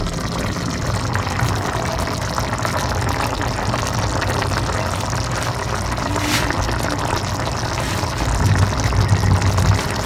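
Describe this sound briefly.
Scattered clinks and scrapes of a utensil against a cooking pot, with quiet gaps between them.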